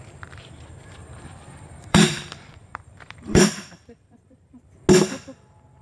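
Three hammer blows, about a second and a half apart, on the back of an axe head sunk into a felled log: metal-on-metal clanks, each with a short ring.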